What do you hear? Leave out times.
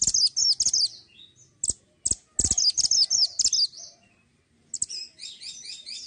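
Caged mantenan gunung singing in loud, fast, high-pitched trilling phrases. It gives four bouts.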